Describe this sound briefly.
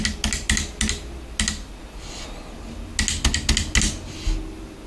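Clicking of plastic keys on a 12-key matrix keypad as a card number and PIN are typed in.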